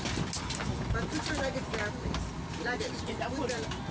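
Airliner cabin during boarding: a steady low rumble with other passengers' voices in the background, and a few short knocks and rustles from clothing and bags brushing close to the microphone.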